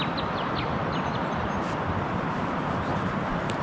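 Steady rush of a flowing river, with a bird giving a quick series of short, falling chirps in the first second or so and again near the end.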